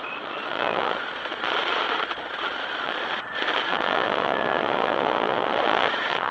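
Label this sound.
wind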